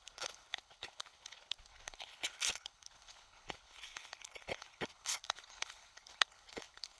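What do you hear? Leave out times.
Pork neck grilling directly on a smouldering log: faint, irregular crackling and popping of the embers and the cooking meat.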